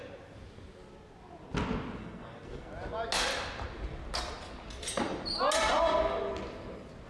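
Steel longswords clashing during a sparring exchange: a string of sharp metallic strikes, with footfalls thudding on a wooden hall floor. A short shout comes just before the loudest strikes, and another brief call near the end.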